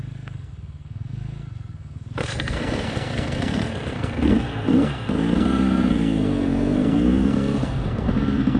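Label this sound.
motorcycle engine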